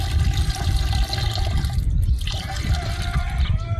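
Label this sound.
pouring water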